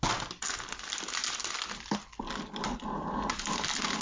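Plastic food packaging crinkling and a shopping bag rustling as groceries are handled and pulled out of the bag, with irregular crackles and a few sharp clicks.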